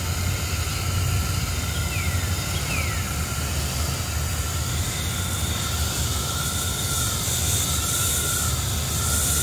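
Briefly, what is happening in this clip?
Water from a garden hose watering wand's shower head spraying onto loose potting soil and leaves.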